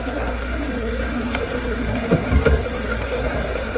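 A few faint, scattered clicks from a computer keyboard and mouse, over a steady low electrical hum.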